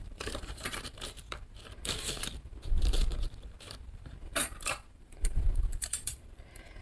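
Metal spoon and fork clinking against each other several times in the second half, sharp metallic clicks. Earlier, a few rustling handling noises and a low thump about two and a half seconds in.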